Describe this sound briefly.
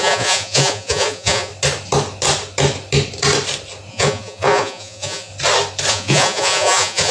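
Wooden spoon scraping and stirring lumpy sugar crystals around a non-stick frying pan as the sugar begins to melt. Rough strokes in quick succession.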